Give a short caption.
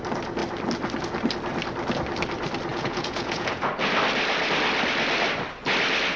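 Scattered gunshots from a film soundtrack: many sharp, irregular cracks over a steady hum.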